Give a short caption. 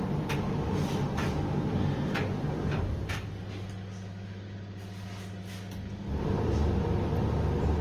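Hoover washer-dryer on a heated drying cycle for bed linen, its drum tumbling the load with a steady motor-and-fan noise and occasional light clicks.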